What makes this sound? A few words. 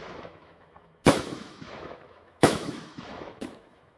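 firework cake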